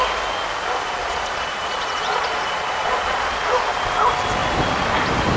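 Outdoor ambience of wind: a steady hiss with faint chirps of distant small birds now and then and a faint steady high whine. Low wind rumble on the microphone builds near the end.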